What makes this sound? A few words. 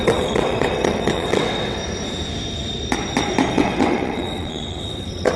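floor tile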